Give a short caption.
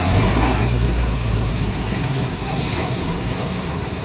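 Tractor-driven straw blower running steadily, its fan throwing chopped straw bedding through the chute, over the tractor engine's low hum.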